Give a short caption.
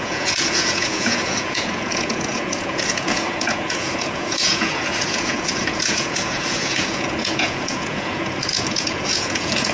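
Hands folding and creasing a small sheet of origami paper on a tabletop: scattered light paper rustles and taps.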